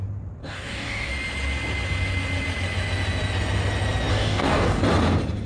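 Black+Decker cordless drill boring into a thin sheet-metal shed door: steady drilling with a thin high squeal from the bit for about four seconds, then two louder, noisier bursts near the end.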